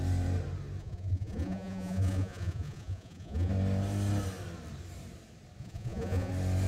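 An engine off-scene, revved up and falling back again and again, about once every two seconds.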